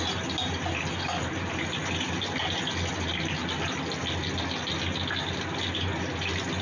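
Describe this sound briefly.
Mustard oil heating in a metal wok with a dried red chilli and bay leaves, sizzling steadily.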